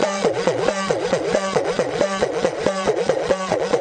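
Udukkai, the small laced hourglass drum of Tamil folk worship, played fast with the hand at about four strokes a second, its pitch dipping and rising again with each stroke as the lacing is squeezed, giving a wavering, talking drone.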